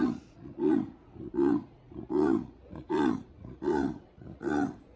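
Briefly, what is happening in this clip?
Leopard giving its sawing call.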